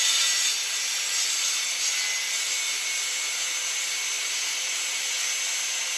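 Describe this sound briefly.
Guild 1400 W 185 mm circular saw cutting through hardwood plywood with a ripping blade: a steady, continuous cut along a diagonal line, with a faint whine running through it.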